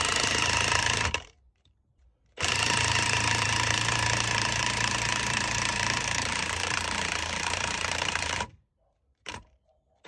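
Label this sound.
impact wrench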